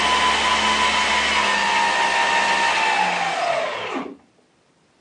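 Electric propeller motors on a radio-controlled B-17 model wing running with a steady whine, then spooling down in falling pitch and stopping about four seconds in.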